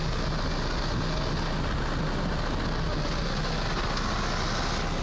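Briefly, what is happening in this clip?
Vehicle engine idling with a low steady hum under a loud, even rushing noise, heard from inside a car's cabin in a blizzard.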